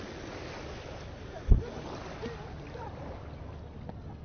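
Shallow sea water lapping gently at the shoreline, a steady wash. About one and a half seconds in there is one short, loud low thump.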